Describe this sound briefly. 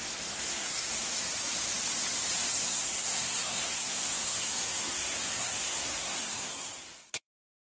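Waterfall.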